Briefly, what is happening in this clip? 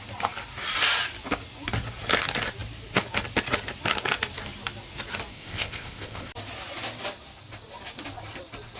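Foil seed packets crinkling and tearing as they are handled.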